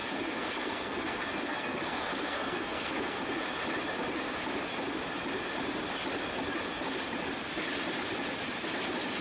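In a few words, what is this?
freight train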